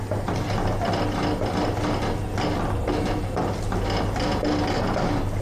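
Wooden spatula stirring thick milk-and-butter masala gravy in a nonstick kadai, with irregular scrapes and taps against the pan.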